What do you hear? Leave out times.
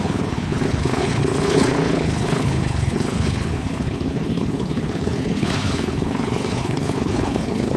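Engines of a group of motorcycles riding past one after another at low speed, several bikes running at once in a steady mix.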